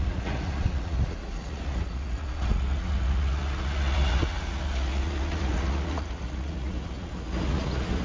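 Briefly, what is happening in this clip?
Caterpillar 320D hydraulic excavator's diesel engine running under load as it digs and loads rock into a dump truck, with a few sharp knocks of stone and gravel.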